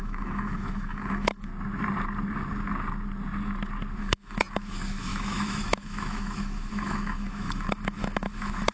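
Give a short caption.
Steady rumble and wind noise on a bike-mounted action camera's microphone as a mountain bike is ridden.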